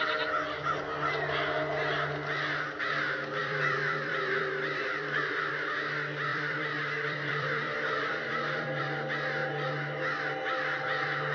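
A huge flock of birds calling together in a dense, unbroken din of many overlapping falling calls, over a low steady drone.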